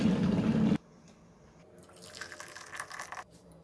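Hot water from an electric kettle poured into a mug over a teabag, a faint trickle about two seconds in. Before it, in the first second, a loud burst of noise that cuts off abruptly.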